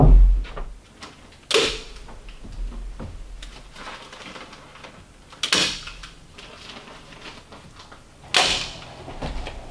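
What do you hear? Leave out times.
Hands-on building work over open floor joists.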